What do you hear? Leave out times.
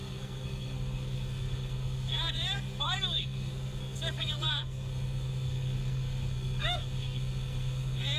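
Motorboat engine running steadily under way, a constant low drone with water rushing past.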